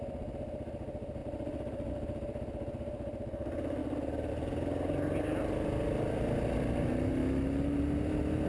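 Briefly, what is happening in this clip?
Dual-sport motorcycle engine running steadily under way on a gravel road, with rough-road tyre rumble and wind noise.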